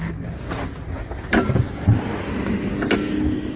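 Latches of a Super ATV flip-up UTV windshield being snapped shut by hand: a few short, sharp clicks, the loudest about one and a half seconds in.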